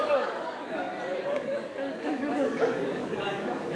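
Many people talking at once: indistinct overlapping chatter from a group in a hall.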